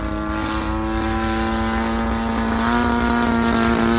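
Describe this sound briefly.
Extra 360 aerobatic plane's propeller engine droning in flight.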